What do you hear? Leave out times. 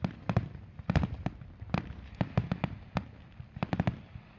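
Aerial firework shells bursting in a rapid grand-finale barrage.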